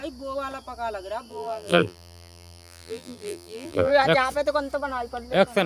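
Young male voices talking in short bursts, over a steady high-pitched insect drone.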